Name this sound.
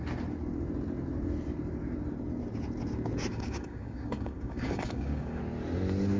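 hum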